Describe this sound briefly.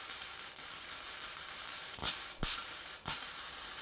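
MIG welding arc on 304 stainless steel, fed with 1.2 mm 308L solid wire under 100% argon shielding gas at about 210 A, hissing steadily with scattered sharp crackles and pops.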